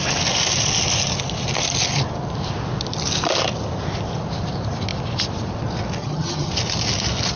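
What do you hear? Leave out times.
Dry dead leaves rustling and crunching as they are pulled by hand from under a sunburst aeonium.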